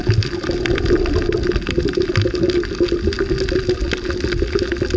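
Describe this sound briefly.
Underwater sound picked up by a camera.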